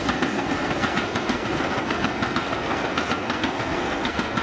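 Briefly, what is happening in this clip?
Passenger coaches of a steam-hauled train rolling past at speed, their wheels clattering rhythmically over the rail joints.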